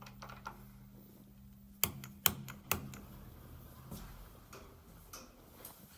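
2004 Otis elevator car: light clicks as a floor button is pressed over a steady low hum. The hum stops about two seconds in, and three sharp knocks follow within a second.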